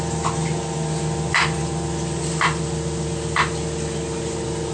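Sony KV-14JSR1 CRT TV's sound giving a steady buzzing hum instead of clear programme sound, the weak, raspy distorted sound that is the set's fault. Over it, four clicks about a second apart as a front-panel volume button is pressed; the second click is the loudest.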